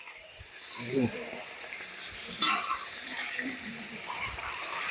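Marinated chicken sizzling as it fries in oil on a large tawa, being turned and stirred, with one sharp click about two and a half seconds in.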